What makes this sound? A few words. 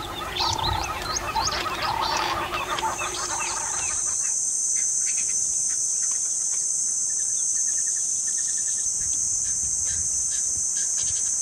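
insects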